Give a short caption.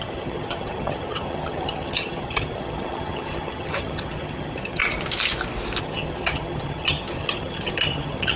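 A person chewing saucy barbecue ribs close to the microphone.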